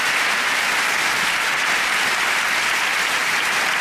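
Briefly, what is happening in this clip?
Audience applause for a choir.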